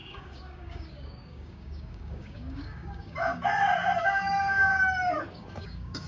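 A rooster crowing once: a single loud call of about two seconds, starting about three and a half seconds in and dropping in pitch at its end, over faint low background noise.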